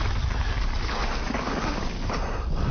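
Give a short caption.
Mountain bike running fast down a wet downhill trail, heard from a camera on the rider: wind buffeting the microphone over the noise of the tyres, with a steady clatter of knocks and rattles from the bike over the bumps.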